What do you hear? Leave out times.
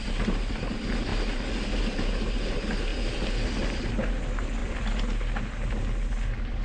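Mountain bike rolling down a dirt trail, with wind rushing over the microphone: a steady rumble from the tyres, with scattered knocks and clicks from the bike.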